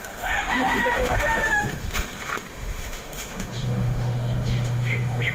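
A rooster crowing once, about half a second to one and a half seconds in. A faint low steady hum follows from about three and a half seconds in.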